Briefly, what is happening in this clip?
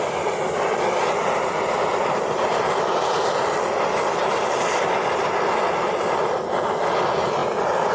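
Handheld gas torch flame running on a burning polymer pistol magazine, a steady rushing hiss without a break.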